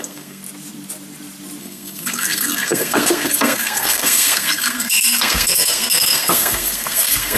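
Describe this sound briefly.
Clicks and knocks of a wrench on the oil-pan drain plug.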